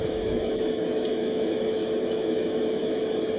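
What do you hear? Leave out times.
Airbrush spraying primer: a steady hiss of air that breaks off briefly several times, over a constant motor hum. The airbrush is not spraying properly, which the owner puts down to it needing a thorough clean.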